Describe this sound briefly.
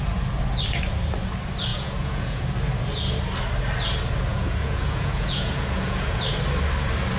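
Newborn puppies suckling at their mother's teats.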